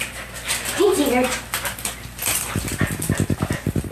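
A dog close by gives a short whining, wavering call about a second in, followed near the end by a fast, even run of soft pulses from the dog.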